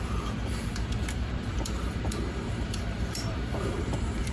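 Scattered light clicks and taps, irregular and a few to the second, from small parts of an RC crawler being handled, with one sharper click a little past three seconds in, over a faint low steady hum.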